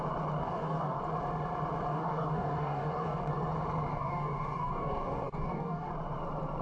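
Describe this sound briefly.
Harley-Davidson Softail Heritage V-twin engine running, heard from on the bike as it rides through town streets. The engine note drops and climbs again a few times as the bike slows and pulls away.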